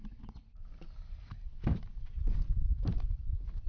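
Knocks and handling thumps as a phone is set down on a pier deck, the sharpest about two seconds in and another about a second later, then footsteps on the deck over a loud low rumble on the microphone.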